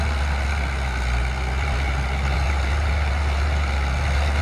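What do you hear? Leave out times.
Diesel engine of a tracked forestry forwarder running under heavy load as it crawls through deep mud.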